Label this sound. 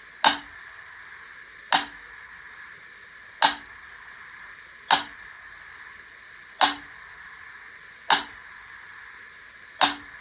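metronome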